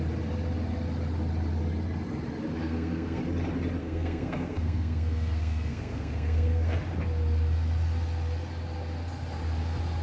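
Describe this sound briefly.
Diesel engines of heavy earthmoving machinery, a backhoe loader and a wheeled excavator, running while they work, a steady low drone that swells and eases.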